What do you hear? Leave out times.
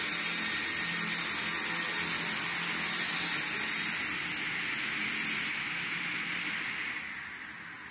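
Log sawmill running and sawing through wood.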